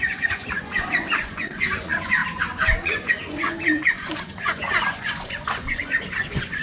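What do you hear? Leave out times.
Domestic chickens clucking in quick repeated calls.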